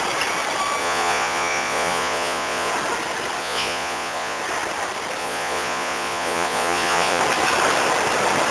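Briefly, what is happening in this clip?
Emmeti MT582 can depalletizer and can conveyors running on a canning line: a steady rushing machine noise.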